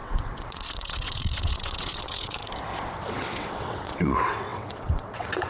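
Fly reel's click-and-pawl ratcheting in a fast rattle for about two seconds, starting about half a second in, as line moves on the reel while a hooked fish is played on the fly rod. A single thump follows a couple of seconds later.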